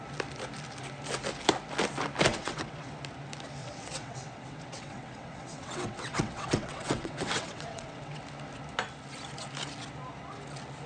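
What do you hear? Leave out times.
A knife crunching into a whole raw cabbage on a wooden cutting board and its crisp leaves snapping and tearing as they are pulled apart.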